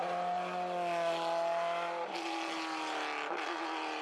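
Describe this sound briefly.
Racing car engines at full throttle, one car after another. The pitch climbs through each gear and drops on lifts and downshifts into the bends.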